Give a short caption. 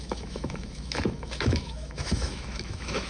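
Dried paste balls made from Ajax powder cleanser with Pine-Sol and Palmolive being squeezed and crumbled in gloved hands: irregular soft crunches and crackles with gritty powder rustling.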